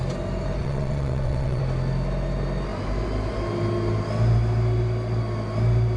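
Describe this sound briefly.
A Kubota-built MZ655 tractor's diesel engine runs steadily under load, pulling a six-tine stubble cultivator through field soil.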